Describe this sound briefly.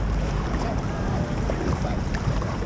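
A small boat under way: its motor runs steadily beneath wind noise on the microphone.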